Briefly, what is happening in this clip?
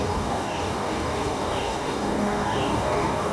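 Birds chirping and calling over steady outdoor background noise and a low hum.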